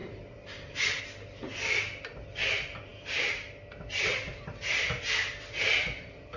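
A spoon scraping around the inside of a Saladmaster stainless steel pot as chunks of beef, potatoes and boiled eggs in sauce are stirred. The strokes are short and regular, about one every three-quarters of a second.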